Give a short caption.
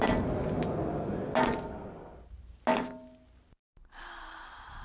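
Layered sound-montage effects: a dense rushing noise fades away while sharp clicks land at uneven intervals, a few leaving a brief ringing tone.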